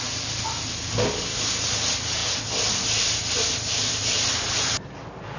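Frying pan sizzling steadily as onion, tomato and dried mealworm and fly larvae fry. The sizzle cuts off suddenly near the end.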